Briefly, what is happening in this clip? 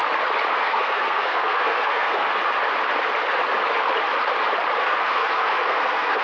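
A small rocky stream running over stones and little cascades, a steady, even rush of water with no change throughout.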